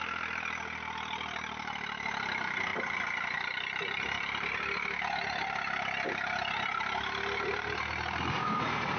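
Eicher tractor's diesel engine running under heavy load as its rear wheels spin in deep mud, straining to pull a loaded trolley free. The engine gets louder about two seconds in.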